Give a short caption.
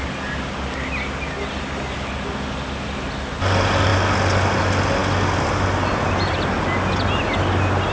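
Outdoor ambience with birds chirping in short rising calls.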